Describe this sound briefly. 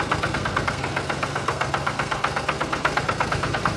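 Tractor engine chugging steadily at idle.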